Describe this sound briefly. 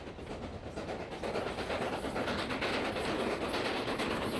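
Steam locomotive passing at speed, its rapid, even exhaust beats and the train's running noise growing steadily louder as it approaches.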